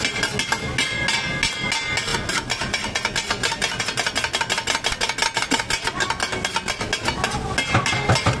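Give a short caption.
Two metal spatulas scraping and clacking rapidly against a flat steel griddle as rice noodles are stir-fried, a fast continuous clatter.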